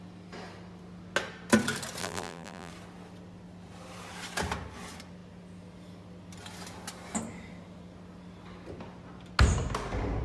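Metal oven tray lined with crinkling aluminium foil sliding onto the oven rack, with several sharp metal clanks of tray and rack, over a steady low hum. A louder bang near the end as the oven door is shut.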